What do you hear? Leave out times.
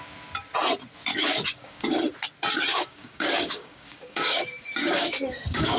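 Metal spatula scraping and knocking against a metal kadhai as potato and soybean curry is stirred and fried, in irregular strokes with short pauses between them.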